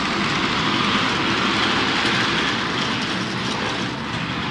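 Electric model trains running along the layout's track: a steady whirring rattle of motors and small wheels on the rails, swelling slightly in the first few seconds.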